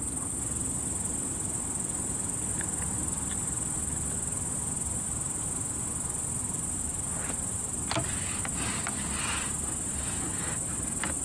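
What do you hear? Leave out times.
A continuous high-pitched chorus of night insects, crickets, chirring without a break.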